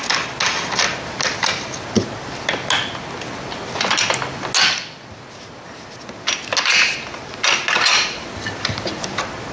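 Irregular small clicks and light knocks of hard plastic and metal parts being handled as the knob-tightened rod clamp is worked off a grade rod's aluminium rail, with a quiet pause of about a second and a half midway.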